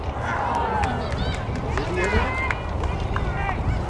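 Shouts and calls of players and spectators across an outdoor soccer field, carried over a heavy, steady wind rumble on the microphone, with a few sharp knocks scattered through.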